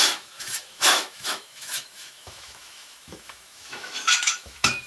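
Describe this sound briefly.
Hammer driving a wood chisel into a wooden post to cut a shallow recess.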